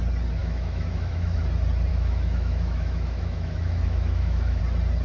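A steady low mechanical hum of a motor running, unchanging throughout.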